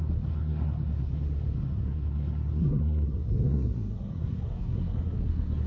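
Car engine running with a steady low exhaust rumble, revved twice in quick succession about two and a half seconds in.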